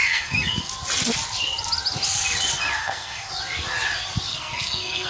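Small birds chirping now and then over quiet rural outdoor background, with a couple of short rustling noises, the loudest about a second in.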